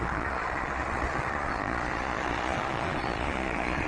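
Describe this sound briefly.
Steady, muffled road traffic noise.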